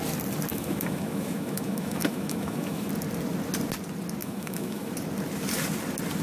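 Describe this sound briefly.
Meat grilling over charcoal in a kettle grill: scattered crackles and pops over a steady low hum.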